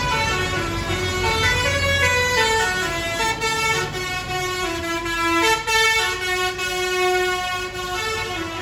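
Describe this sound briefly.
Parade of tractors driving past, their diesel engines running and growing louder as they pass.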